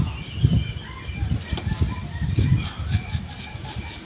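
Bristle brush sweeping moulding sand off freshly cast metal pieces in a sand mould, in a run of soft repeated strokes, with a sharp click about two seconds in. Faint high chirping sounds in the background.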